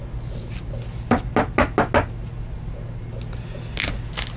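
Four quick sharp taps about a second in, with a softer one near the end, from handling a plastic-sleeved trading card against the table. A low steady hum lies under them.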